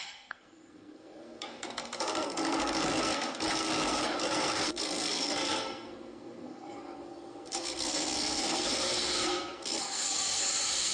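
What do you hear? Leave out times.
Roughing gouge cutting a square-edged wood blank spinning on a wood lathe, turning it round, in loud passes over the lathe motor's hum.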